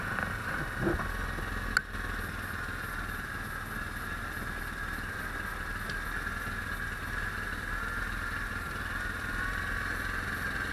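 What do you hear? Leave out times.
ATV engine running steadily as the quad rides a rough dirt trail, heard from on board the machine.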